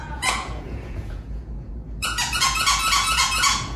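A squeaky toy squeaks as a puppy chews it: a single squeak about half a second in, then a quick run of squeaks, about five a second, from just past two seconds until near the end.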